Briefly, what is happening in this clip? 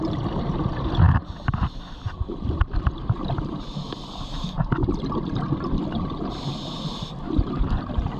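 Scuba diver breathing through a regulator underwater.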